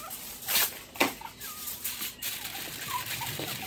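Heavy-duty aluminum foil pulled off the roll and torn, then crinkling as it is spread over a baking dish, with two sharp crackles about a second in.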